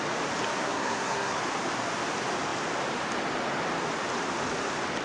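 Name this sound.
river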